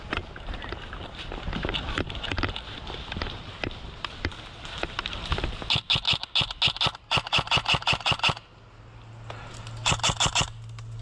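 Airsoft guns firing: scattered single shots, then two rapid bursts of sharp shots, about seven a second, in the middle, and a short burst near the end.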